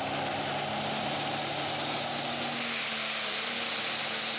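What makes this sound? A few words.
tractor engine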